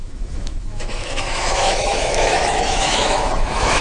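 Steady rubbing and scraping from quilting tools on a cutting mat: a rotary cutter, acrylic ruler and starched cotton fabric being worked. It starts about a second in.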